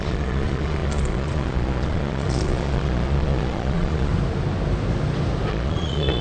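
Steady low background rumble, with a few faint light clicks, such as chopsticks touching a plate.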